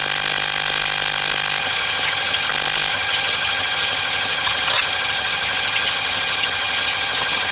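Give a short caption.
Underwater recording.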